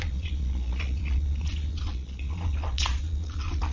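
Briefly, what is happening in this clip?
Close-miked chewing and biting of pork adobo and fried tofu: wet mouth sounds with many small crunches and clicks.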